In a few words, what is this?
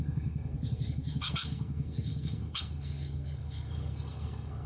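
bulbul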